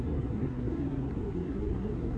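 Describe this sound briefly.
Hamburg S-Bahn class 472 electric train running at the platform.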